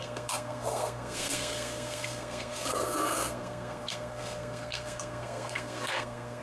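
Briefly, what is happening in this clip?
Children slurping and chewing cup ramen noodles: a few short slurps and scattered small clicks, over a faint steady hum.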